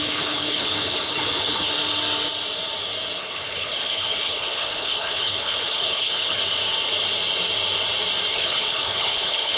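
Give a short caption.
CNC router spindle running at high speed, its bit cutting letters into a wooden sheet: a steady high whine with cutting noise.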